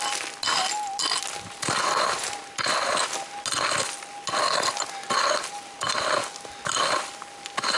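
Pick-mattock striking and scraping rocky, gravelly soil with sharp metallic clinks, about a dozen blows at roughly one every half second, digging down to a metal-detector target. A faint steady tone runs underneath, the metal detector's threshold hum.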